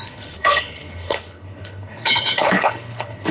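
Metal parts knocking together: a string of sharp clinks and clanks, some ringing briefly, with a quick cluster of them about two and a half seconds in.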